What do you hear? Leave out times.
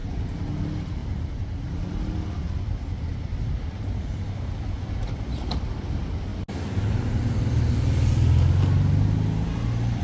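Trams and road traffic on a city street.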